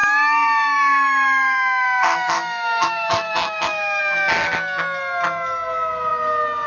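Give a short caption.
Fire engine's mechanical siren winding up.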